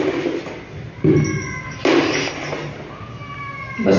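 A metal spoon knocking against a stainless steel bowl three times, about a second apart, as gram flour is spooned onto cut okra; each knock leaves the bowl ringing, the last ring fading slowly.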